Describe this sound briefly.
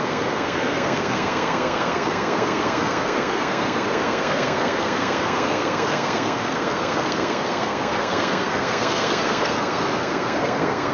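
Surf washing in the shallows: small waves breaking and running around the legs of someone standing in the water, a steady rushing wash.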